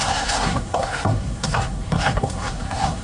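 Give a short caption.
A metal fork stirring a thin milk sauce and scraping it around a nonstick wok. It makes a run of about ten short scraping strokes, many with a faint ringing note.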